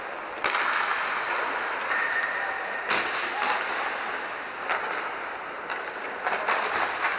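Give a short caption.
Inline hockey play in a large, echoing dome: the steady rolling and scraping of skate wheels on the rink floor. Over it come a handful of sharp cracks of sticks striking the puck and the puck hitting the boards.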